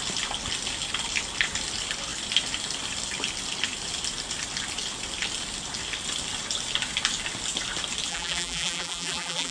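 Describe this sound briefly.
Steady sound of running and dripping water.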